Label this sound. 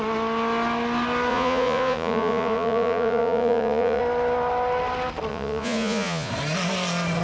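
race car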